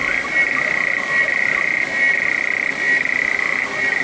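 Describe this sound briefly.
Male African clawed frog (Xenopus laevis) giving its advertisement call.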